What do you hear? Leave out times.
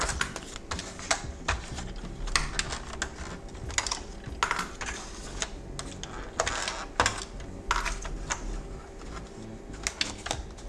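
Irregular small clicks, taps and scrapes of hand tools on hard plastic as a GM truck instrument cluster is dismantled by hand, its gauge needles being pried off.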